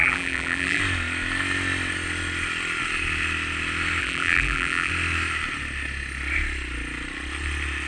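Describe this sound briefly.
Honda dirt bike engine running under way through snow.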